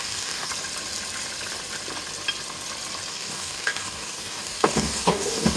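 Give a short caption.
Chicken and mixed vegetables sizzling in a frying pan under freshly poured tomato pasta sauce.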